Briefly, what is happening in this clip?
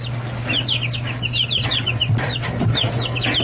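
A brood of two- to three-week-old chicks peeping: many short, falling chirps in quick clusters all through, over a steady low hum, with a few soft knocks.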